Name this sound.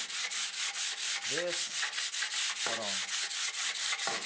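sandpaper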